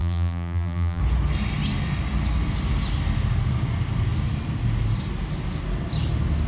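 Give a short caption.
Outdoor ambience: small birds chirp briefly again and again over a steady low rumble and a faint hum.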